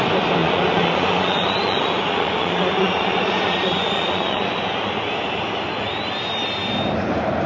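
Football stadium crowd noise: thousands of fans chanting and shouting in a steady, dense roar, with a few brief high whistles over it.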